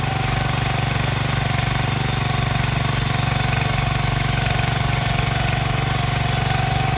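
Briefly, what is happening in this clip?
Small walk-behind power tiller's engine running steadily while its tines work the soil, with a constant hum.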